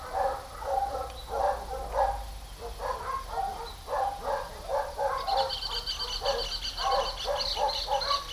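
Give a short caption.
A dog barking over and over in runs of short barks.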